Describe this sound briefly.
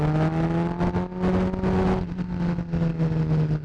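Sport motorcycle engine running through an Austin Racing aftermarket exhaust while being ridden through bends. Its pitch rises and falls several times as the throttle is opened and eased off.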